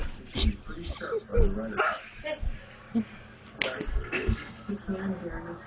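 Excited cries with scattered knocks and thumps of horseplay, and one sharp click about three and a half seconds in.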